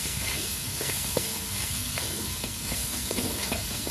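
Meat sizzling and steaming in a large pot over a gas burner, with a steady hiss. A spoon stirs it, clicking and scraping against the pot several times.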